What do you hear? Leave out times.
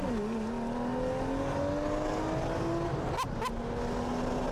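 BMW 135i's turbocharged straight-six, stage 2 remapped with an aftermarket exhaust running with its valves open, pulling hard at full throttle from a launch.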